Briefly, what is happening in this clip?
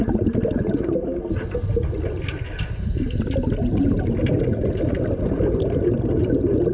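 Scuba regulator exhaust bubbles heard underwater.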